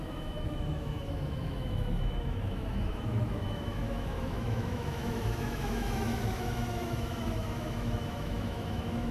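Horror-film underscore: a loud, dark drone with a heavy low rumble, a steady high whine and several tones slowly sliding downward in pitch.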